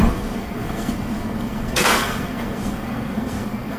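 Two thuds about two seconds apart, the first deep and the louder, the second sharper: impacts from a karate technique being demonstrated on a partner.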